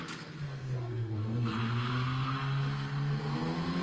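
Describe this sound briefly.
Opel Corsa rally car engine revving hard.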